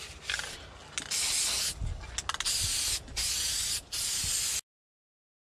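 Aerosol can of vinyl-and-plastic refinishing paint spraying in several short bursts of hiss, then the sound cuts off abruptly just before four and a half seconds in.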